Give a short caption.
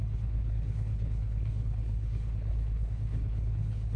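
Boat's engine running steadily under way, a loud, even low rumble heard from on board.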